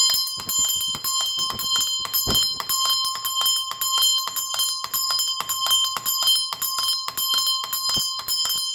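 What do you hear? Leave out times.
Early-19th-century English clockwork burglar alarm by John Linwood going off: its spring-driven movement shakes a brass bell so that it is struck rapidly and without pause, a steady, loud ringing. The door it is tied to has been opened, pulling the string that releases the clockwork.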